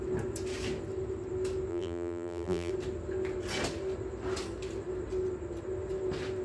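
A steady hum runs throughout, under irregular clanks and knocks of steel bars being handled, about half a dozen in all.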